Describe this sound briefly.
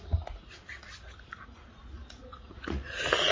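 Small plastic clicks and soft handling noises from a Hubba Bubba Bubble Tape container, with faint chewing of gum.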